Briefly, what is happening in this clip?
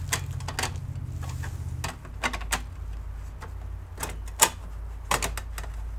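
Metal drive cage and chassis parts of an HP ENVY 23 all-in-one being handled and fitted: scattered clicks and knocks over a steady low hum.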